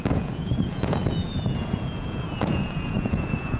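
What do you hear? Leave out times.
Aerial fireworks shells bursting one after another, sharp bangs over a rolling low rumble with crackle.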